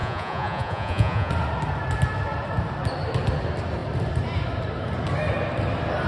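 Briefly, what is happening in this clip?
Volleyball being played in a large gym: sharp slaps of hands and forearms on the ball through a rally.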